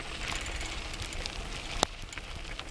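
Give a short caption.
Steady wind rush and road noise from a bicycle ridden along a paved highway shoulder.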